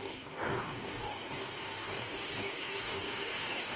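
Moringa leaves sizzling and steaming in a hot kadai, a steady hiss that grows slowly louder as the water left on the washed leaves cooks off.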